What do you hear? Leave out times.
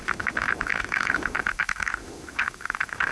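Mountain bike riding fast down a dirt forest trail: continuous clattering and rattling of the bike and camera mount over bumps and roots, with the tyres rolling over dirt.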